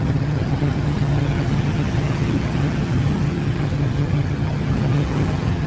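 Steady low rumble of riding through light city street traffic: a motorbike engine and road noise, with wind on the microphone.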